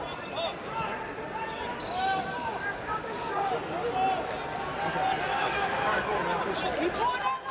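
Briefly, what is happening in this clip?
Arena crowd noise: many voices shouting and chattering over one another.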